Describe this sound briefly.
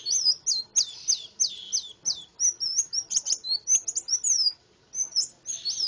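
Crimson sunbird calls from a recording: rapid runs of high, thin chirps with faint background noise behind them.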